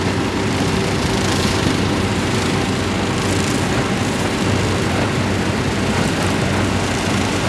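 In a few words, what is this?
tractor and baler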